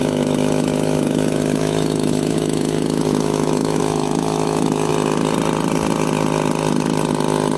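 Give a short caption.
DLE-35 single-cylinder two-stroke gasoline engine of a large RC model plane, running steadily on the ground at low throttle.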